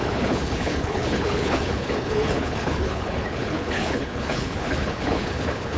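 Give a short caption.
Covered grain hopper cars of a freight train rolling past, a steady noise of wheels and cars with the clickety-clack of wheels over the rail joints.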